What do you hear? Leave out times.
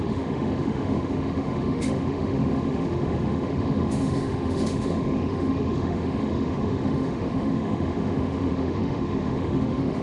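A 2011 NABI 40-SFW transit bus's Cummins ISL9 diesel engine, heard from on board, running at a steady, unchanging pitch with a faint steady whine above it. A few faint small clicks or rattles come through now and then.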